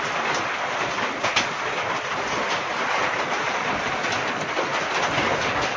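Plastic wheels of a toy bus rolling over a plastic-covered table: a steady rolling rumble with a few sharp clicks.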